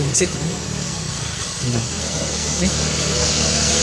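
Steady low hum of a running vehicle engine, with snatches of people's voices talking briefly near the start, around the middle and a little later.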